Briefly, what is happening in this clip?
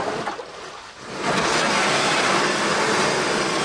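Water ambience.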